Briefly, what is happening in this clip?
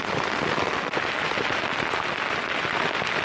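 Steady rain falling, a dense patter with many separate drop ticks.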